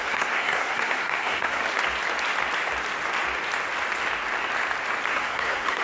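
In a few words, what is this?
applause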